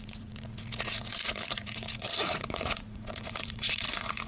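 Foil wrapper of a Pokémon trading card booster pack being torn open and crinkled by hand: a run of irregular crackles and rips.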